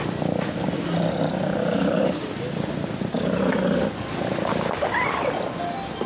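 A calico cat purring while it is stroked, the purr coming in repeated breaths of about a second each, with a few light clicks and rustles of handling.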